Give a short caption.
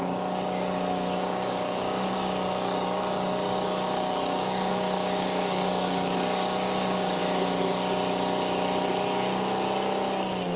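Antique tractor engine under load during a pull.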